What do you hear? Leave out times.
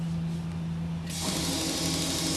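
Industrial sewing machine stitching the side hem of a lined curtain.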